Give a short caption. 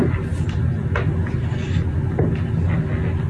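A handful of light taps and knocks from a kitten playing with a string wand toy on a wooden floor, the first as it brushes right against the phone, over a steady low room hum.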